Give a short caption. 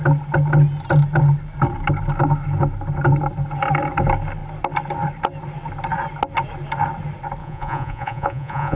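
Racing sailboat under way and heeled, with water rushing along the hull and wind on the microphone making a continuous rough rumble.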